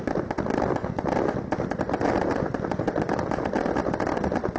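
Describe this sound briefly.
Fireworks display: rapid-fire volley ("machine-gun") fireworks going off in a dense string of sharp reports together with starmine shells bursting.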